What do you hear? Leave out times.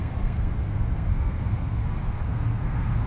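Wind buffeting the camera microphone over open water: a steady, loud low rumble with a hiss above it.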